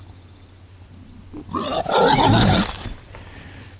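Wild boar giving one loud, rough squeal lasting just over a second, about two seconds in, during a squabble between boars at the rubbing tree. A low steady hum from the trail camera runs underneath.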